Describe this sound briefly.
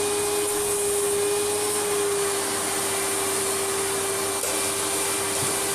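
Goblin Aquavac 620 canister vacuum, fitted with a Vax New Wave 1100 motor, vacuuming a rug: a steady motor whine over a rush of air.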